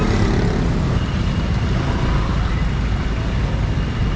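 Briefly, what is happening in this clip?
Street traffic passing on a rain-wet road: cars and motorbikes running by, their engines and tyres on wet asphalt making a steady rumble and hiss.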